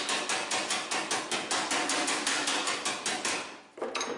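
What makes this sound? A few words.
mallet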